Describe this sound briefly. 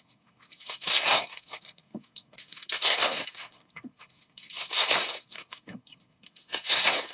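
Foil wrappers of Panini Contenders football card packs rustling, crinkling and tearing as packs are ripped open by hand.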